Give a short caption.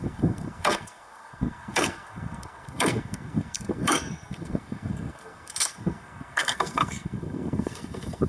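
Cold Steel Bushman knife chopping into a 2x2 wooden board.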